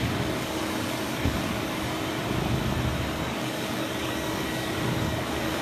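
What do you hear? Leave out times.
Zelmer Wodnik 619.5 water-filter vacuum cleaner running steadily in carpet-washing mode, a steady rush of suction with a high motor whine, as its washing nozzle is drawn over a carpet. A few brief low knocks sound over it.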